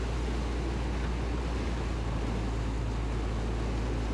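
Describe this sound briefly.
Excavator's diesel engine running steadily, a constant low hum under an even rushing noise.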